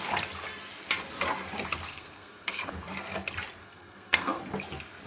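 A metal ladle stirring potato and kofta curry in a metal pot, scraping against the pot in several irregular strokes, the loudest about four seconds in, over a faint steady sizzle from the cooking curry.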